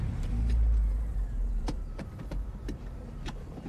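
Car driving, heard from inside the cabin: a steady low engine and road rumble, loudest in the first two seconds, with a few sharp clicks over it.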